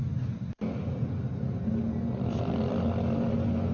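Loud motorcycle engine noise rising from the street below, heard from a mid-floor apartment: a steady low drone mixed with city traffic, cutting out for an instant under a second in.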